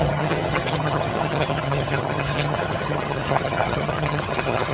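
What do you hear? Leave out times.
Pot of sour fish curry broth at a rolling boil on a gas burner: steady bubbling with many small pops, over a steady low rumble.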